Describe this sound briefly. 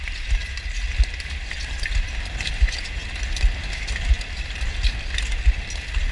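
Speed-skate blades scraping and clicking on the ice while wind and movement rumble and thump on the camera's microphone.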